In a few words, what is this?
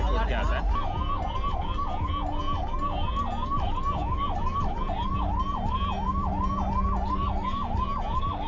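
siren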